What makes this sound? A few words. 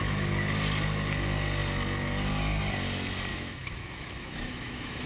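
ATV engine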